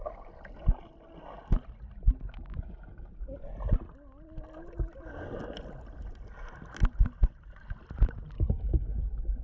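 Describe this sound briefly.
Muffled underwater water noise picked up by an action camera in its waterproof housing: a low rumble and gurgling with scattered sharp clicks and knocks.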